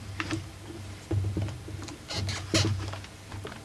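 Yellow plastic housing of a Kipor IG770 inverter generator being worked loose and lifted off its frame: irregular clicks, knocks and scrapes of plastic against metal and wiring, loudest about one and two and a half seconds in.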